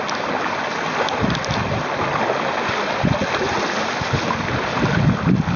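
Hobie catamaran hull and rudder cutting through choppy lake water at speed, a steady rush of spray and wake, with wind buffeting the microphone in gusts, strongest about five seconds in.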